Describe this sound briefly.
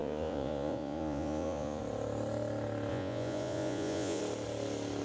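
Pro Street diesel pickup making a pass with the sled.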